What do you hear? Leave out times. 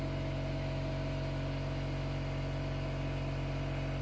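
Airbrush air compressor motor running with a steady hum.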